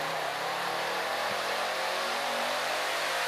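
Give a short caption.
Whipple-supercharged 2024 Ford Mustang Dark Horse's Gen 4 Coyote 5.0 V8, through its stock exhaust, at wide-open throttle on a chassis dyno. Its pitch rises steadily as it pulls up through the revs.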